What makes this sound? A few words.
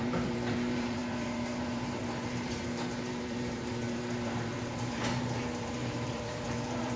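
garage door opener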